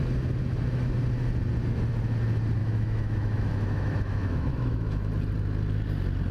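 Suzuki GSX-R 600's inline-four engine running steadily under way, with wind and road noise. The engine note dips slightly in pitch about four and a half seconds in.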